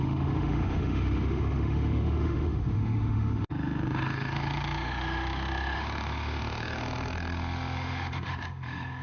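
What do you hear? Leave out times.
Royal Enfield Classic 350 single-cylinder engine breathing through a C-bend pipe and long Punjab silencer, throttled hard while riding.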